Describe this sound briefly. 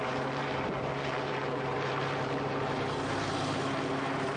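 Steady engine drone from the race convoy: support cars and a motorcycle following the cycling peloton pass close by at low speed.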